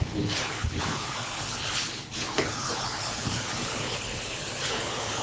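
Vacuum cleaner running with a crevice tool: a steady hiss of suction, with a few light knocks as the tool bumps along.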